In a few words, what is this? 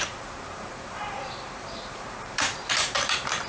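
computer keyboard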